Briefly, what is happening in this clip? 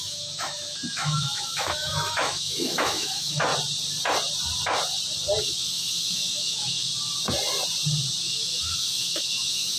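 Steady high-pitched chirring of insects.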